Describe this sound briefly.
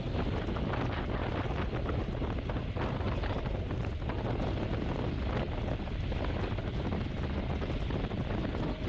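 Wind rushing over the microphone of a camera on a motorcycle riding at about 60 km/h: a loud, steady rumbling rush, strongest in the lows, with no clear engine note.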